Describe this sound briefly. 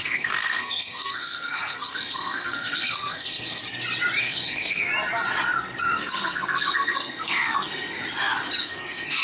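Many caged pet birds chirping and squawking at once, a dense, unbroken chorus of short calls and sharp squawks from several birds together.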